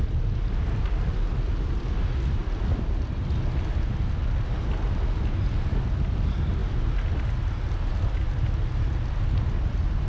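Wind buffeting a bike-mounted GoPro 8's microphone while cycling along at speed: a steady, loud, fluttering low rumble.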